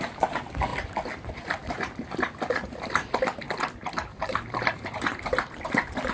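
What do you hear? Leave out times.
Two Bernese mountain dogs lapping water together from a metal bowl: a fast, steady run of wet laps.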